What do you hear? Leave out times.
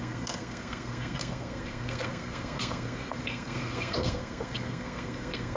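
Close-up eating sounds: a person biting into and chewing a breaded fried chicken finger and crinkle-cut fries.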